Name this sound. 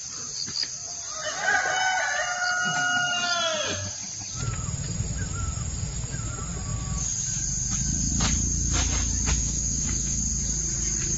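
rooster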